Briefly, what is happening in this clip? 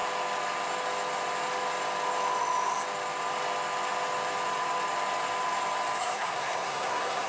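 Holzmann ED750FD benchtop metal lathe running at a steady speed, a steady machine whine with several high tones.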